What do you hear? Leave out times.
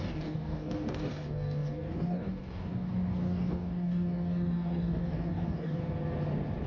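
Inside a class 172/0 Turbostar diesel multiple unit on the move: a steady diesel engine hum over wheel and rail noise.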